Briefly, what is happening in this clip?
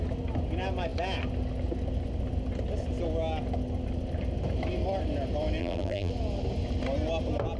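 Ice hockey play on an outdoor rink heard close up: scattered sharp knocks of sticks and puck and the scrape of skates, over a steady low hum and rumble.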